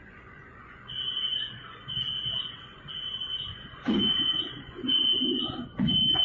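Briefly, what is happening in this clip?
LRT train door-closing warning.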